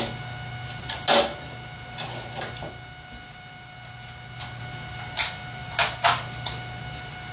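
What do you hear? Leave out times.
Power switches clicking as a row of fluorescent light fittings and an LED batten are turned off one after another: about eight sharp clicks in irregular groups, some in quick pairs.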